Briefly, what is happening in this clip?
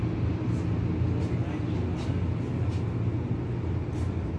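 Steady low rumble of the cruise ship Ovation of the Seas under way, heard from a high balcony.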